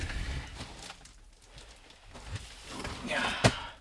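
A heavy wall-mount lithium battery being lifted and handled by hand, with low scuffing of its case, then one sharp knock near the end as it meets the wall and its mounting bracket.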